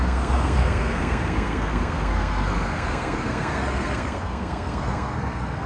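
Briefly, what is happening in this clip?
Road traffic noise on a city street.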